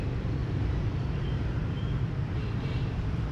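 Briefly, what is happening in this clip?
Steady low rumble of motorbike engines and street traffic, with a few faint short high tones.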